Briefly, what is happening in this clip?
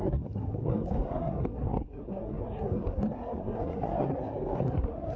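Wind buffeting the microphone, a loud, dense rumble, with the crunch of boots stepping on a gravel road.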